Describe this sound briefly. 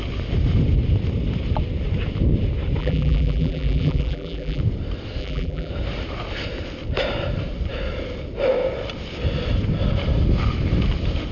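Wind buffeting the camera's microphone.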